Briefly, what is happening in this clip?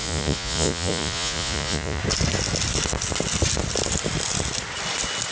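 Electric arc welding on a vehicle's underside: a dense, steady crackle of the arc.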